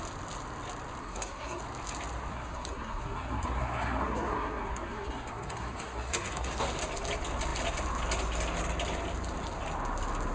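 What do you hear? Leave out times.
Wind buffeting the microphone, a low rumble that rises and falls, over the faint running of a BT Rolatruc RRB1/15 electric reach truck as it drives and turns.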